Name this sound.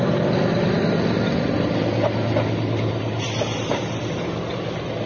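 diesel locomotive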